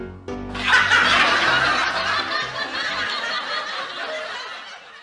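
Canned laughter, a comic laugh track, coming in about half a second in and fading out toward the end.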